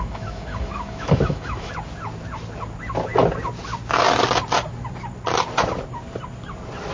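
A bird chirping in quick series of short falling notes, over the handling of cardboard and fabric, with a loud rustle about four seconds in and a few sharp knocks.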